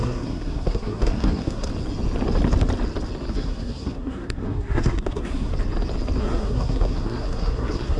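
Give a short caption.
Mountain bike riding down a dirt forest trail: tyres rolling over the dirt with bike rattle and wind rushing on the camera microphone, plus a faint steady whine that drops out briefly a few times.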